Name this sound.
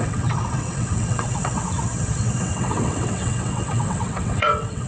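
insects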